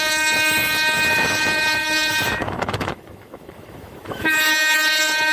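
Train horn blowing a long, steady blast of about three and a half seconds, then after a short gap a second, shorter blast that cuts off suddenly. Running train noise fills the gap.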